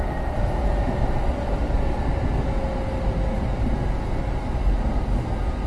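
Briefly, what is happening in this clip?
Kintetsu 2050 series electric train running, heard from inside the car.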